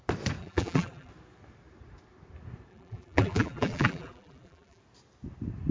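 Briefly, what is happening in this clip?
Strikes landing on a foam-and-tape-wrapped freestanding heavy bag.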